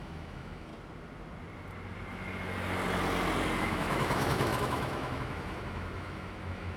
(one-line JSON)
{"title": "Ln., Qingnian Rd., Tainan City - In the vicinity of the tracks", "date": "2017-01-31 13:54:00", "description": "In the vicinity of the tracks, Traffic sound, Train traveling through\nZoom H2n MS+XY", "latitude": "22.99", "longitude": "120.21", "altitude": "23", "timezone": "GMT+1"}